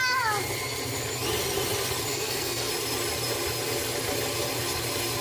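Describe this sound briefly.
KitchenAid Artisan stand mixer running steadily, its beater creaming butter and brown sugar in a stainless steel bowl.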